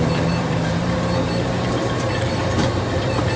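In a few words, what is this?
equipment hum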